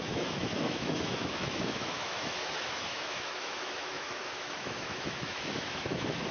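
Wind buffeting the camera's microphone: a gusty low rumble over a rushing hiss, easing for a couple of seconds midway, then picking up again.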